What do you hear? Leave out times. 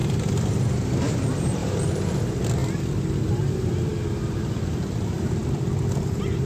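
A procession of many motorcycles, with a few cars among them, running at low speed in a steady mass of engine noise.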